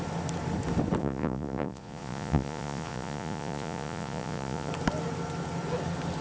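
Wind rushing across the microphone over a steady low hum, dropping briefly a little over one and a half seconds in, with two sharp clicks, one near the middle and one later.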